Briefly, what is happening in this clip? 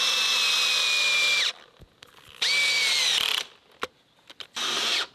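Cordless drill driving long screws into wooden post caps in repeated runs.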